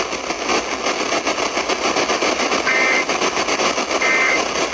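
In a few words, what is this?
radio static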